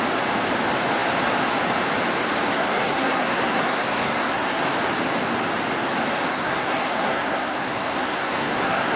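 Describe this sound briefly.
Heavy rain falling steadily on roofs: a dense, even hiss that doesn't let up.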